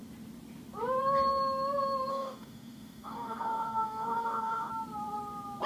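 A toddler's voice heard through a baby monitor's speaker, singing two long held notes, the second a little lower and sagging at its end, over a steady electrical hum. A sharp knock comes near the end.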